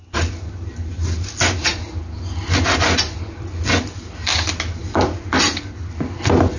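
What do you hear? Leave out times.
Cleaver cutting raw beef on a wooden cutting board.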